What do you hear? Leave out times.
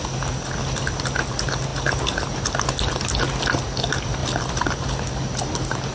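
Dog lapping up a wet blended banana-and-melon mash from a wooden bowl: an irregular run of quick, wet licking clicks and slurps.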